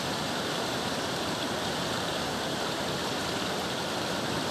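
Swollen river floodwater rushing over a submerged bridge, a steady, even rushing.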